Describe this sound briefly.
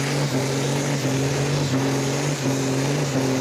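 Diesel tractor engine running flat out at steady high revs while pulling a weighted brake sled.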